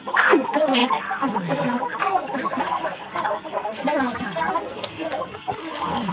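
Indistinct voices talking in the background, with no other sound standing out.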